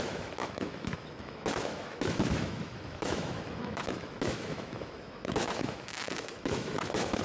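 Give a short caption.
A 35-shot, 19 mm consumer fireworks cake firing.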